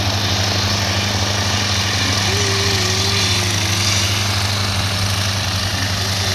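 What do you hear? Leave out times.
Propeller engine of a Diamond Katana light aircraft running at low taxi power: a steady, even drone with propeller buzz, swelling slightly as it taxis closer.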